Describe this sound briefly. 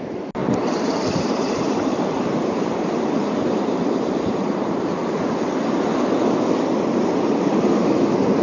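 Sea waves washing on the shore with wind buffeting the microphone, a steady rushing noise.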